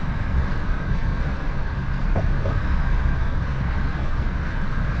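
Steady low road and engine rumble heard inside a moving pickup truck's cab, with a soft double knock repeating about every three seconds.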